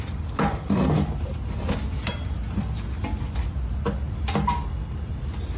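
Metal knocks and clinks as a steel motor mounting bracket and its bolt and washer are worked against a galvanized sheet-metal blower housing. The two loudest knocks come about a second in, with a few lighter clicks later.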